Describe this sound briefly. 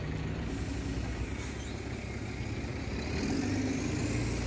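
Inside a LiAZ-5293.60 city bus: the engine and running noise.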